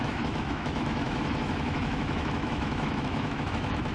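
Sustained fully automatic fire from a CZ Scorpion EVO 3 submachine gun emptying a 50-round drum. The shots run together into one loud, continuous stream, smeared by the echo of an indoor range.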